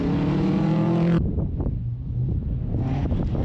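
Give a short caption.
Rally car engine revving hard through the gears, its pitch climbing in each gear and falling back at the shifts and lift-offs.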